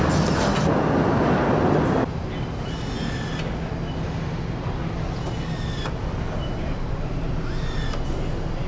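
Car assembly line noise. A loud steady rush lasts about two seconds and then cuts to a quieter steady hum of the line. Over the hum come several short rising whirs of a handheld electric nutrunner driving fasteners.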